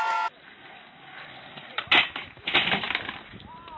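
Skateboard on concrete: a low rolling rumble, then a loud clack about two seconds in and a cluster of knocks and scuffs just under a second later as the board gets away and the rider falls.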